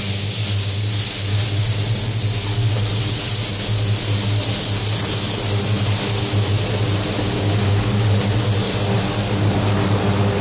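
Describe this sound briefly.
Loud, steady machine-like drone: a deep constant hum with several held tones above it and a strong high hiss.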